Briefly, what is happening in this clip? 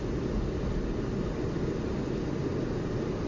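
Car engine and road noise heard inside the cabin while driving: a steady low rumble.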